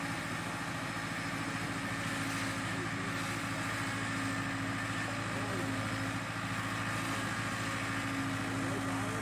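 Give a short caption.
Hyundai crawler excavator's diesel engine running at a steady speed while the machine works.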